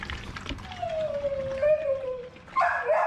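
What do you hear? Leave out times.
American Bully puppies lapping water from a steel bowl, a constant patter of quick wet clicks.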